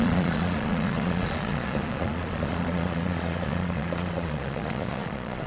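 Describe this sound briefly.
CrossCountry Voyager diesel multiple unit moving through the station, the steady drone of its underfloor diesel engines slowly fading as it draws away.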